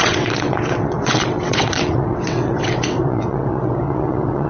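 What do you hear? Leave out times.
Baking-paper wrapper of a grilled fish cake crinkling and tearing as it is peeled open by hand.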